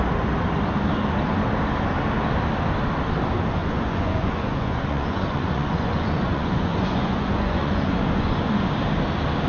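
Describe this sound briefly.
Steady hum of city road traffic.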